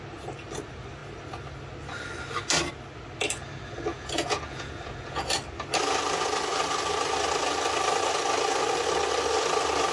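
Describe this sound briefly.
A few sharp metal clicks as a small part is set in a lathe's collet chuck.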